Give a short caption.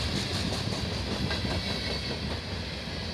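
Freight train of covered hopper cars rolling past at speed: a steady, loud rumble of steel wheels on rail with runs of rapid clicks as the wheels cross rail joints.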